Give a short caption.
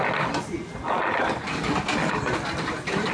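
Children talking and calling out as they play, the voices fairly quiet and somewhat distant, with no clear words.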